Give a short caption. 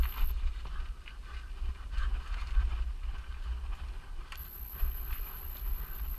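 Mountain bike ridden fast over a rough forest trail, heard from a camera riding along: a steady low wind rumble with rattles and knocks from the bumpy ground.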